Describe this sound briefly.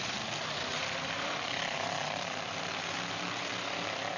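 Several demolition derby pickup trucks' engines running and revving, their pitch rising and falling over a steady roar of noise.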